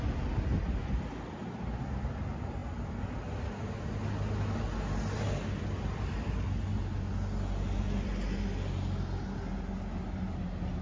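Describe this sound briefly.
Street traffic: the engine hum of vehicles running close by.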